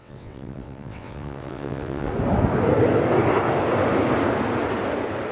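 A rushing jet-aircraft flyby sound that swells to a peak about three seconds in and then fades away.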